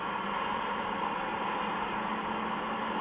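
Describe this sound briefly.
Steady hiss-like background noise, growing slightly louder over the stretch, with no distinct calls, knocks or other events.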